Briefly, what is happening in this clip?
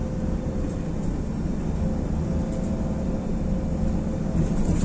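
Cabin sound of an IVECO Crossway LE bus under way, its Cursor 9 diesel engine and drivetrain giving a steady low rumble with a whine that rises and falls slowly in pitch.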